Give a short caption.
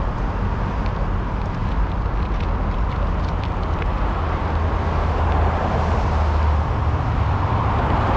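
Road traffic noise with cars passing, and a steady low rumble, heard from a bicycle riding along the road shoulder.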